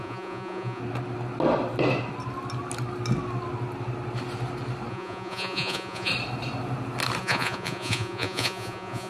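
Kitchen handling as drained raw chicken wings are added to a bowl: two sharp knocks of dishware about one and a half seconds in, then a quick run of light clicks and taps a little past the middle, over a steady low hum.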